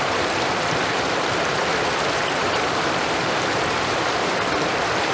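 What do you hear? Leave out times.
Shallow stream rushing over rocks and around stone stepping stones: a steady rush of water.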